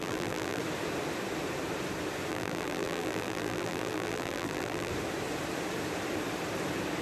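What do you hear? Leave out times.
Heavy rain pouring steadily onto a street and rooftops: a dense, even hiss.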